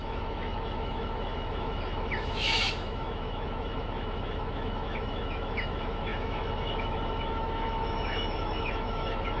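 A diesel freight locomotive idles with a train of wagons: a steady low rumble and hum that fades in at the start. There is a short hiss about two seconds in, and small bird chirps above it.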